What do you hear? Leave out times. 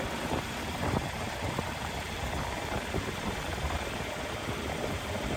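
Farm tractor engine running steadily as the tractor drives along a farm lane, heard from aboard the tractor close to the engine.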